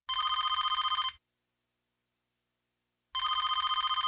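Telephone ringing twice: a fast warbling ring about a second long, then silence, then a second ring beginning near the end.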